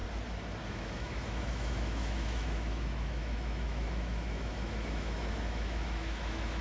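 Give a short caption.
Leslie RS5T horn on a V/Line N class diesel locomotive.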